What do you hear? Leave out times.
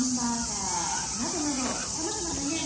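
Steady high-pitched chorus of insects, with people's voices talking in the background.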